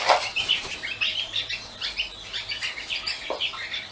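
Roulroul (crested wood partridge) chicks peeping, a fairly faint run of short high chirps, several a second, with a couple of slightly louder calls.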